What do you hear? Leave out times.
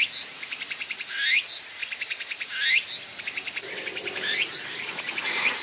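Insects calling in woodland.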